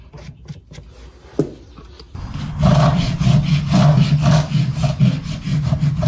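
Farrier's rasp filing the hoof wall in rough back-and-forth strokes, about three a second, starting about two and a half seconds in after a few faint clicks. The strokes put a bevel (chamfer) on the front part of the hoof wall so the shoe's cuff lies flat.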